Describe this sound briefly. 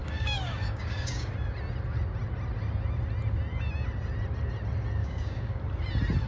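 A flock of gulls calling.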